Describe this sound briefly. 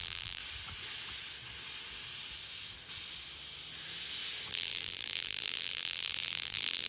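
Small narrow-gauge steam locomotive hissing loudly, with steam jetting from its open cylinder drain cocks.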